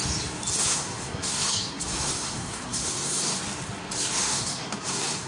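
Dry bird seed (proso millet, canary seed and foxtail millet) rustling and shifting as it is stirred together by hand, a dry rustle that swells and fades every second or two.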